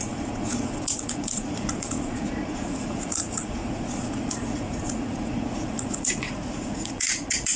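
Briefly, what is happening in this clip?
Small hard-plastic toy accessories, among them a toy hair-styling tool, clicking and clattering as they are handled. There are scattered single clicks and a few quick runs of rapid clicks.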